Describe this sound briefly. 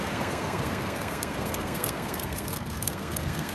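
Steady rush of ocean surf and wind.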